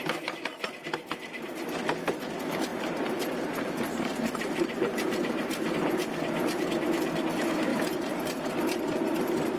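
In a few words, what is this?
steam locomotive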